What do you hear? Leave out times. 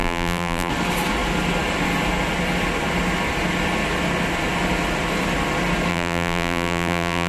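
Steady drone of a cargo ship's engine and machinery, a hum with several held tones that does not change.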